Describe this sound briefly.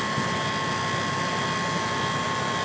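York central air conditioner's outdoor condensing unit running steadily, its compressor going with a steady whir and several steady high tones. It is running normally again now that the bloated run capacitor has been replaced.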